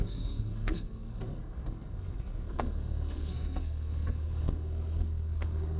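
EMD GP9 locomotive's two-stroke diesel running with a steady low drone that grows stronger about two and a half seconds in, heard from aboard, while the wheels click over the rail joints at irregular intervals. A brief high squeal comes in about three seconds in.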